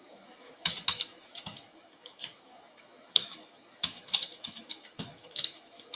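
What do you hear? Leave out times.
Computer keyboard typing in irregular runs of quick keystrokes.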